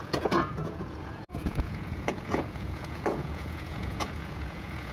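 A metal spatula scraping and clicking against a metal kadai as cooked okra and onions are stirred, a handful of short scrapes and knocks over a faint steady hiss.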